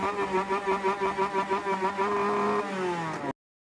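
Small two-stroke moped engine held at high revs, its note pulsing rapidly and unevenly. Near the end the revs drop, and the sound cuts off abruptly.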